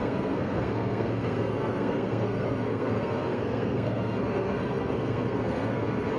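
Steady cabin noise of an airliner in flight: an even rumble with a constant low hum.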